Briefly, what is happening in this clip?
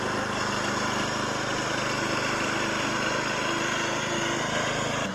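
Small riding-mower engines running.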